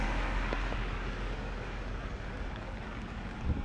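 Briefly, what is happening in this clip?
Road traffic on a rain-soaked road: a vehicle's tyres hiss through the water as it passes.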